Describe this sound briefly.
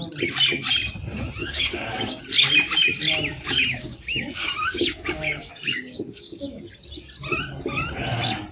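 A feeding flock of common mynas and house sparrows calling, with sparrow chirps and myna calls overlapping in clusters that rise and fall.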